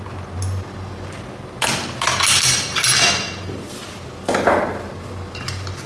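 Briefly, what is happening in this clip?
Small side cutters clicking faintly as they snip at the fastenings of an aluminium yard sign's stakes.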